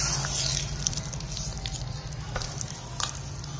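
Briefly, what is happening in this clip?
Steel ladle mashing and stirring a soft, oily eggplant chokha in a stainless steel bowl: wet squelching with a few light clicks and scrapes of metal on metal. A steady low hum runs underneath.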